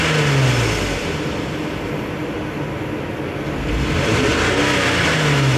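2003 Lexus GS300 six-cylinder engine being revved with the throttle: the revs fall back to idle at the start, then climb again about four seconds in and drop back near the end. The engine is misfiring on cylinder 2 (codes P0300 and P0302) and hesitates under throttle.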